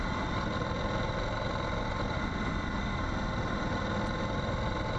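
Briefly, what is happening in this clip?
Motorcycle engine running steadily as the bike rides along a gravel dirt track, at an even pace throughout.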